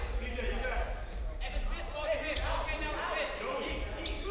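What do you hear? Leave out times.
Basketball game in an echoing gym.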